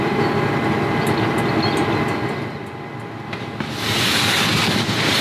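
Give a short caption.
A steady background hiss.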